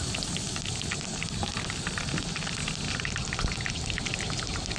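Curry leaves frying in hot oil in a pan: a steady sizzle with frequent small crackles and pops.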